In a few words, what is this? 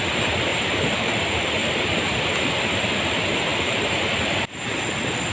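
ambience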